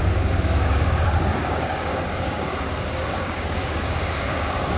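Two diesel farm tractors, a New Holland 3630 TX and a Mahindra Arjun Novo 605 DI, running under load as they pull cultivators through dry soil side by side. The deep engine rumble is heaviest at first and eases about one and a half seconds in.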